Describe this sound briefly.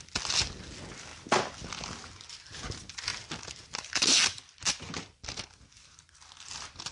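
Plastic poly bags crinkling and rustling as bottles are put into them.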